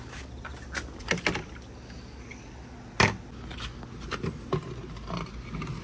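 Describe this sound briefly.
Marbles and wooden balls rolling down a water marble run, giving scattered sharp clicks and knocks as they drop and strike the track.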